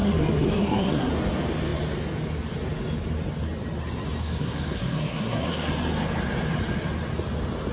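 CrossCountry Class 221 Super Voyager diesel-electric unit pulling out close by, its underfloor diesel engines running steadily under power with a low rumble from the passing coaches. A thin high squeal joins about three and a half seconds in.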